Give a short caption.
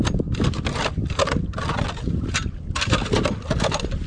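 Ice auger boring a hole through pond ice: a dense, irregular run of crunching and scraping clicks as the blades chew through the ice, over a low rumble of wind on the microphone.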